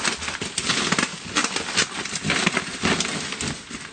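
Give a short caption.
Plastic parcel wrapping being torn open and crumpled by hand: a dense, irregular run of crinkling and sharp crackles.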